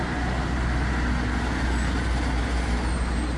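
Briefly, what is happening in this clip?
Road traffic: trucks and cars driving past with a steady deep engine drone.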